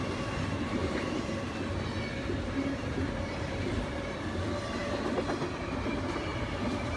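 CN double-stack intermodal container train rolling past at close range: a steady, loud rumble and rattle of steel wheels on the rails.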